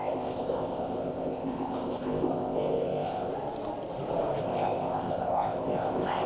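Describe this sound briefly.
Rapid, irregular clicking and clacking of a magnetic 7x7 speedcube's layers being turned by hand during a timed solve, over a steady murmur of background crowd chatter.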